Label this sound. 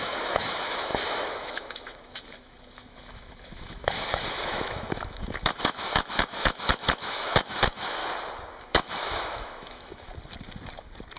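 gunshots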